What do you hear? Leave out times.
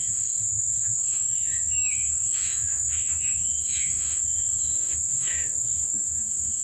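Insects droning steadily on one high pitch, with scattered faint clicks and a few short high chirps.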